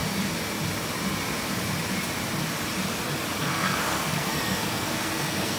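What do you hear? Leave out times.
Steady whirring hum of a powered-up sliding-head CNC lathe and its bar feeder.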